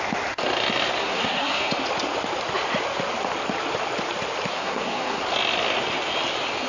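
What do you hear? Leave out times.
Steady rush of a flowing stream.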